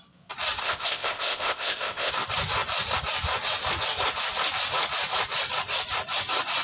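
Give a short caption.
Hand saw cutting in quick, even back-and-forth strokes.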